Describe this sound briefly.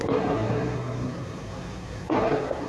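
Fireworks going off.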